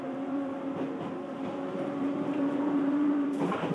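Odakyu 1000-series electric train heard from inside the car while running: a steady traction-motor whine rising slowly in pitch as the train gathers speed, over wheel and track noise. About three and a half seconds in the whine stops with a short rattling burst.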